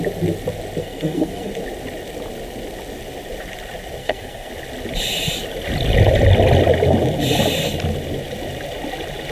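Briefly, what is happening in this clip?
Scuba diver breathing through a regulator underwater.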